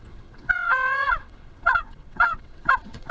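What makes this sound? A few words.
goose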